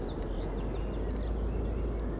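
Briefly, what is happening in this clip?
Riverbank ambience: small birds chirping over an even hiss.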